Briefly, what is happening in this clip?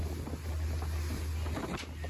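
Patrol boat's engine running hard at speed, a steady low drone, with wind buffeting the microphone and water rushing past the hull.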